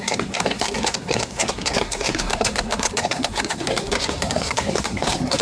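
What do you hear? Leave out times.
Carriage horses' hooves clip-clopping at a trot on an asphalt road: a pair of Fjord horses in harness with other horses close by, the strikes overlapping in a quick, steady patter.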